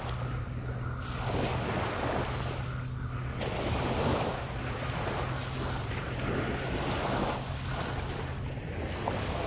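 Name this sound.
waves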